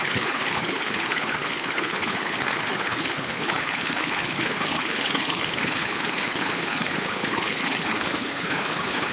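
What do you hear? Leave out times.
Steady rushing noise of rough surf breaking along the shore.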